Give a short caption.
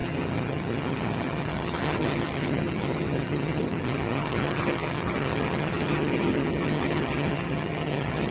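Riding in a moving jeepney in heavy rain: a loud, steady rush of wind buffeting the microphone and tyres hissing on the wet road, over the low steady drone of the engine.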